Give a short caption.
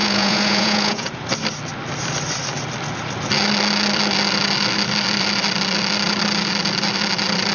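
Atlas metal lathe running while a parting tool cuts into a spinning cast-iron workpiece: a steady hum with a bright, high cutting noise.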